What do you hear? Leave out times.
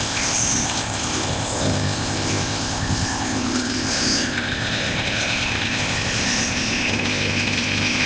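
Steady outdoor background noise with the faint hum of distant road traffic, its pitch drifting slowly.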